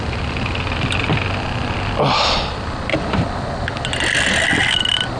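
Spinning rod and reel worked against a big fish holding deep: a few light clicks and knocks over low, steady background noise, with a short high-pitched whine about four and a half seconds in.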